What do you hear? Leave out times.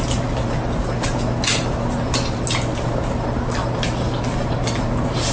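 Close-up eating sounds of someone eating chicken and rice with his fingers: irregular wet smacks and clicks of chewing.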